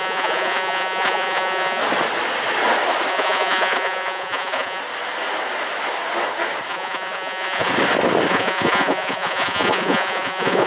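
Steady wind rushing over the microphone, with a run of irregular flapping bursts from about two-thirds of the way in as diving pigeons beat their wings close by.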